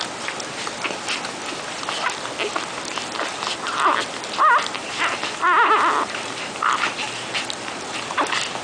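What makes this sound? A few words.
puppy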